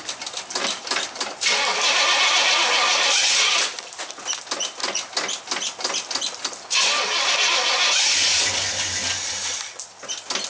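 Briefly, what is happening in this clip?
1964 Pontiac GTO's 389 V8 on a cold start, cranked over and over by the starter.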